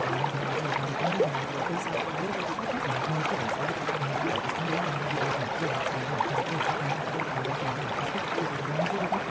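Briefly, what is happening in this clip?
Steady noise of flowing water, like a running stream, serving as the masking sound track of a subliminal recording.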